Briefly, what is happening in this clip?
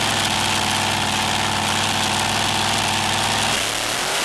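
Supercharged engine of a mud dragster running loud and lumpy, with a few short throttle blips that swing the pitch up and down.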